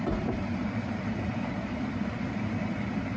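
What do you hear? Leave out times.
Steady low mechanical hum.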